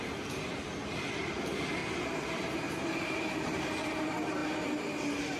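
Metro train running along the platform behind the screen doors: a steady rumble, with a thin high squeal coming in and strengthening about halfway through.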